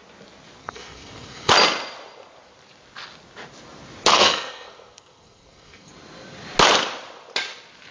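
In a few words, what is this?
handgun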